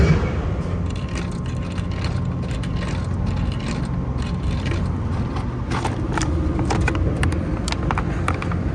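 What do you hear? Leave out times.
Crinkling and crackling of a plastic food bag being handled and opened, over a steady low background hum, with one sharp click later on.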